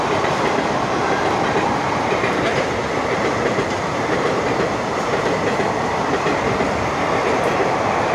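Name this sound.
train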